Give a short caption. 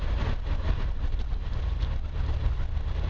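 Land Rover 4x4 driving slowly along a rough, muddy, rutted track, heard from inside the vehicle: a steady low engine and drivetrain rumble with tyre and road noise and many small knocks and rattles from the uneven ground.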